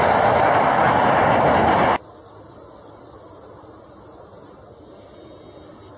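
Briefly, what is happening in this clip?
Jet aircraft passing overhead: a loud rush with a slowly falling engine whine, growing louder.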